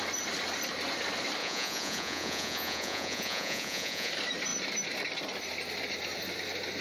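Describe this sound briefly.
Crawler bulldozer running steadily, its diesel engine mixed with the metallic clatter and squeal of its steel tracks.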